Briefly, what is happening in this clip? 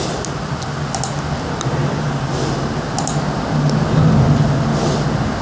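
Scattered computer clicks, several in quick pairs, as line points are placed in drawing software, over a low steady hum.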